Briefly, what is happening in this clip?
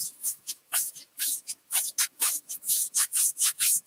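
Gypsy Queen baseball cards being flipped through one after another in the hands, a fast, uneven run of soft flicks and ticks as each card edge slips off the stack.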